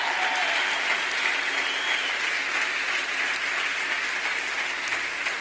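Large crowd applauding, many hands clapping together, the applause slowly dying down.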